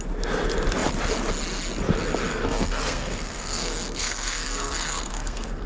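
Small spinning reel ratcheting as line slips off the drag under a fish's pull. The drag is set too loose on what is called a faulty reel.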